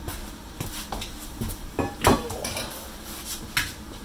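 A few light knocks and clinks of hand tools being handled and set down on a hardwood floor, the loudest about two seconds in.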